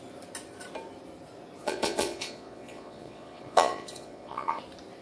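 A few light clinks and knocks of kitchenware being handled, with the sharpest knock about four seconds in.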